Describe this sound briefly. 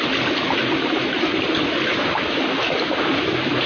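Shallow rocky stream trickling steadily over stones, with scattered small drips and splashes.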